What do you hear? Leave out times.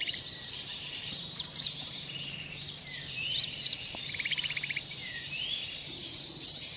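Insects trilling and buzzing steadily, with scattered short bird chirps and calls over them.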